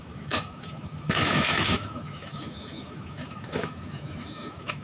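Hands handling small craft pieces: a sharp click, then a brief rustling scrape about a second later, and a few faint clicks near the end.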